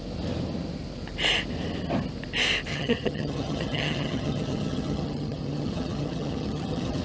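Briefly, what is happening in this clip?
Car engine running and revving under load as a vehicle pulls on a chain to straighten a bent car frame against a tree.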